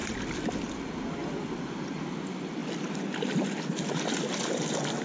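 A landing net being moved about in shallow river water: splashing and sloshing, with a few sharp clicks and knocks scattered through it.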